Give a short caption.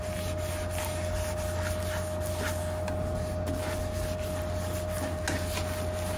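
Cloth and paper towel wiping and rubbing over the oiled surface of a turned wooden bowl, a soft irregular friction noise over a steady faint hum.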